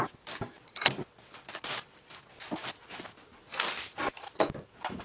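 Sapele boards being handled and set down on a workbench: irregular wooden knocks and taps, with a longer sliding scrape of wood on wood about three and a half seconds in.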